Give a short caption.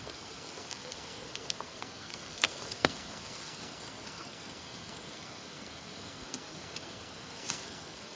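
Dry leaves and sticks crunching and snapping under the tyres of an electric EZGO TXT golf cart as it climbs over a log.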